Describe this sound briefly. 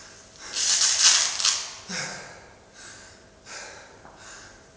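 An athlete panting hard from the exertion of heavy barbell cleans.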